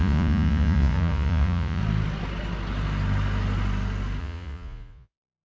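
A motor vehicle's engine running steadily, fading out near the end into dead silence.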